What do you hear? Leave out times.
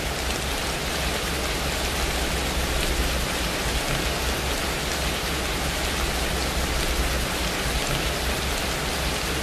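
Steady rain.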